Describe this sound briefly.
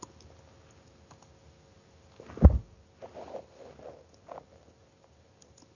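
Sparse computer-keyboard typing, faint key clicks.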